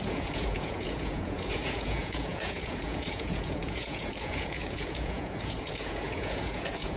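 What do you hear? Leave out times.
Nylon trimmer line being wound by hand onto a plastic Stihl trimmer-head spool: faint rustling and scraping of the line, with scattered light clicks and a few sharper ticks.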